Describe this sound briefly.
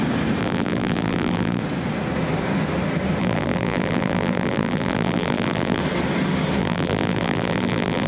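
Open gas burners and a hand-held gas lance firing on a rotating steel mould of a rotational-moulding machine, heating it to melt the plastic inside into a water tank: a steady, low rushing noise with no break.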